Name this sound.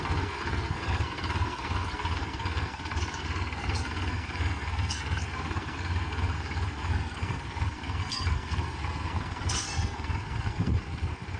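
tractor engine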